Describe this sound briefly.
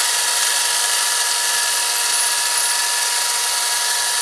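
Metal lathe taking a facing cut across an aluminium workpiece with an insert-tipped tool.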